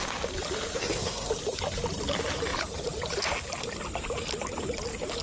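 Shallow creek water trickling and burbling over rocks in a small riffle, steady, with a few light clicks.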